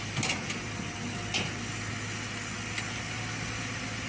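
Caterpillar 312C hydraulic excavator's diesel engine running steadily under load while it digs mud, with a few sharp short knocks about half a second, one and a half and three seconds in.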